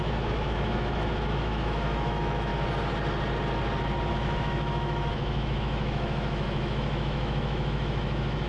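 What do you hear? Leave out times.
Engine of a heavy work vehicle running steadily, with a faint whine that comes and goes.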